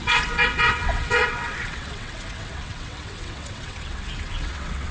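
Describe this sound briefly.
Steady rain falling on leaves, a parked car and stone paving.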